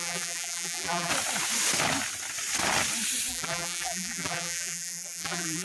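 Hand threshing of rice: a bundle of cut rice stalks is swung and beaten against a wooden frame, knocking the grain loose from the panicles. Seven sharp whacks come at a steady pace of a little under one a second.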